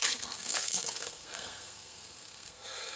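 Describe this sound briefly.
A large knife slashing through a plastic water bottle.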